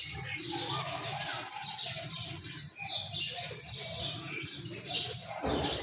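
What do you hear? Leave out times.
Birds chirping repeatedly in the background over a low steady hum.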